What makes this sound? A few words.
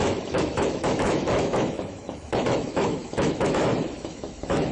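fireworks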